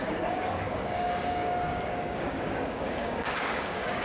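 Stadium crowd murmur while sprinters hold the set position, then a single sharp starting-gun shot about three and a half seconds in that starts the race.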